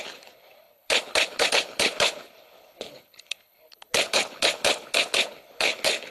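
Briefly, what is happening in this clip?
Rapid-fire pistol shots from a custom Open-division race gun: about a dozen quick strings of several shots each, fired in fast succession, separated by short pauses.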